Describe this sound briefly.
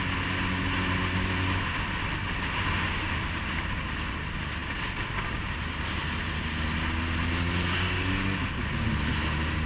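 Motorcycle engine heard from on board while riding, its note rising a few times as the bike accelerates through the gears and dropping back between.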